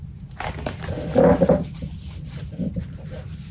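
Tarot cards and a wooden card box being handled on a table: scattered soft rustles and light clicks, with one louder brief sound a little under one and a half seconds in.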